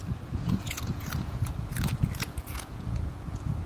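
A pet chewing a piece of bacon, with irregular wet, crunchy bites close by.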